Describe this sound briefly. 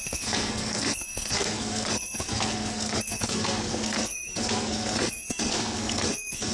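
Face mask ear-loop ultrasonic welding machine running.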